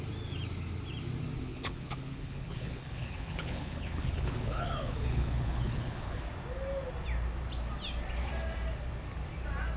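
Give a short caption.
Rural ambience of birds calling.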